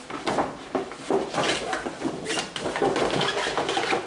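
Brown paper shopping bag rustling and crinkling as a flat cardboard box is pulled out of it, with irregular crackles and light knocks of cardboard.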